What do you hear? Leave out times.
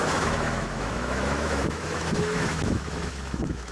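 Military jeep engine running at low speed on a bumpy dirt track, with wind buffeting the microphone.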